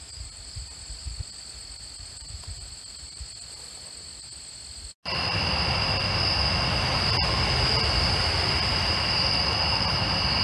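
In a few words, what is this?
insects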